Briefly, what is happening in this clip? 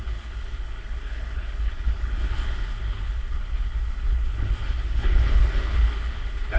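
Motorcycle engine running at low speed through a slow obstacle course, heard through a camera mounted on the bike, a deep steady rumble that swells a few times as the throttle is opened.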